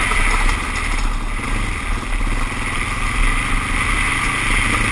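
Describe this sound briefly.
Suzuki DR-Z400S single-cylinder four-stroke engine running steadily as the bike rides along, mixed with a steady rush of wind and road noise.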